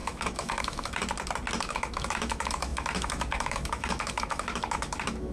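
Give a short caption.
Dustsilver D66 65% mechanical keyboard with Gateron Brown switches being typed on quickly and without let-up.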